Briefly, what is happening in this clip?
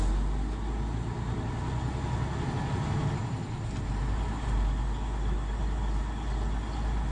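Semi truck's diesel engine and cab noise while pulling away and driving slowly: a steady, loud low rumble.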